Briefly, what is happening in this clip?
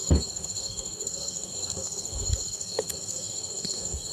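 Insects chirping steadily in a continuous high pulsing trill, with scattered clicks and knocks from hand eating off a steel plate and handling a steel bowl.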